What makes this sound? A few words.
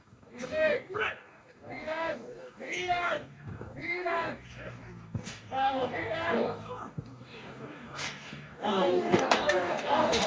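vehicle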